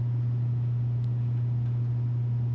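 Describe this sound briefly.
A loud, steady low hum that does not change.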